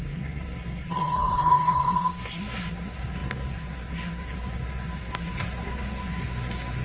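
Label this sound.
truck engine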